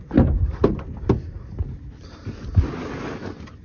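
Handling noise at a broken pop-up lawn sprinkler: a few sharp knocks, the first the loudest, then about a second and a half of rustling scrape as the sprinkler fitting is reached for in the dirt.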